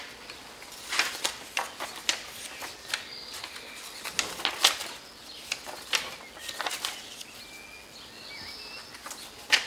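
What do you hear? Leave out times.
Paper rustling and crackling, with scattered sharp clicks at an irregular pace: paper ballots being handled during a vote count.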